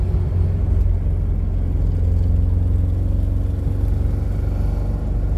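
Mk2 Ford Escort with a Vauxhall 2.0 16-valve XE engine, heard from inside the cabin while driving at speed: a steady engine drone with road and wind noise.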